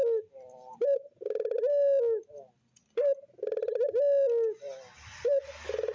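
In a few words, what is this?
dove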